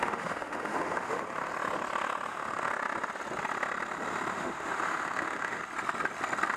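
Cordless reciprocating saw running steadily while its blade cuts through a hardwood branch.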